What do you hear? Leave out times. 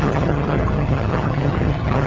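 Wind buffeting an action camera's microphone as a mountain bike is ridden along a dirt trail, a steady loud rush with small knocks and rattles from the tyres and bike over the ground.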